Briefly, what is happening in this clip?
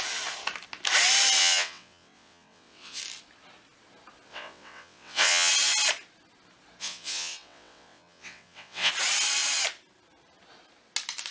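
Cordless drill-driver backing screws out of a plastic vacuum motor housing.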